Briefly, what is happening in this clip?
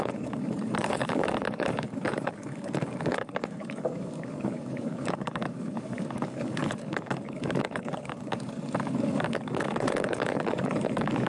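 Voodoo Bizango mountain bike riding over a rough dirt trail: continuous rumble of the tyres on the ground, with dense irregular rattling and knocking from the bike and camera as they shake over stones, and wind on the microphone.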